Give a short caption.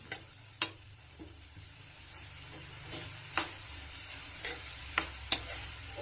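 Steel spoon stirring and scraping vegetables and spices in a steel kadai, with irregular sharp clinks of metal on metal. A faint sizzle of frying runs underneath.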